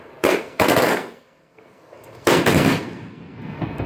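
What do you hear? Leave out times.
A 25-shot consumer fireworks cake firing its shells.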